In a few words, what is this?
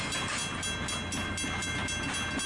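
train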